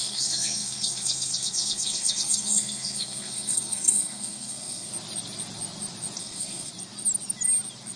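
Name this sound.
birds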